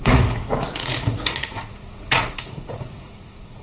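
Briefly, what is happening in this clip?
A hand ratchet and socket working a nut on a Harley-Davidson Twin Cam engine's cam plate: irregular sharp metal clicks and clacks.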